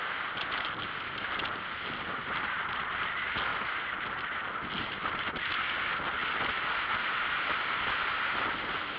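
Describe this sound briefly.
Steady rushing noise of a bicycle in motion: wind across the microphone and tyres rolling on asphalt, with scattered small clicks and rattles.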